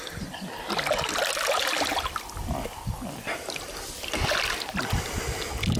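Water splashing and lapping around a small fishing boat, with scattered knocks against the hull.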